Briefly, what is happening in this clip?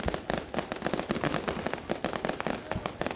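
Large fireworks display.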